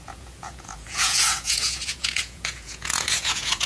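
Page of a hardcover picture book being turned: a soft paper swish about a second in, followed by a run of faint crinkling ticks.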